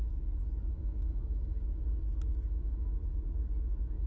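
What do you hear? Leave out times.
Deep, steady rumble inside the cabin of a Boeing 737 airliner taxiing on the ground: jet engine noise and wheels rolling over the taxiway.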